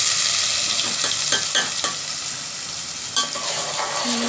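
Hot oil sizzling in a steel pan as wet ground masala paste goes in over fried onions. The sizzle is loudest at first and eases off after about a second and a half. A few sharp metal clinks against the pan come as the paste is scraped in and stirred.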